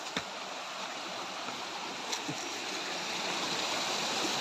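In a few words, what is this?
waterfall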